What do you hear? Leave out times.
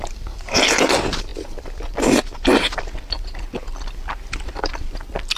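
Close-miked eating of wide noodles in a spicy broth: wet chewing and mouth clicks throughout, broken by about six louder slurps.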